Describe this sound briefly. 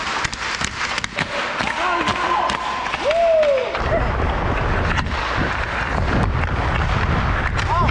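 Hockey skates carving and scraping on ice, with frequent sharp knocks of a stick blade on the puck, picked up by a helmet camera.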